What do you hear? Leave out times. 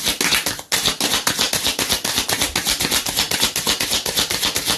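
Tarot deck being shuffled overhand.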